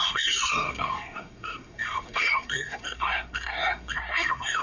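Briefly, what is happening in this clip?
Several Pomeranian puppies whimpering and whining in short, high, falling cries, often overlapping, with bursts of rapid clicking in between.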